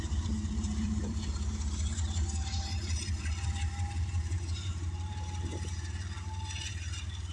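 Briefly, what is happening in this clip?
Kansas City Southern freight train of covered hopper cars rolling past close by.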